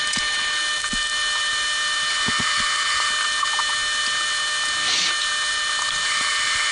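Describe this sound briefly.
Light handling of small drone parts in plastic bags.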